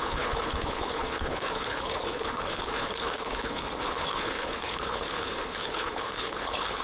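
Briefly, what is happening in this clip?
A bicycle rolling along a gravel path, heard through a handlebar-mounted camera: a steady tyre rumble and rattle of the bike, with a faint steady hum and scattered small clicks from the stones.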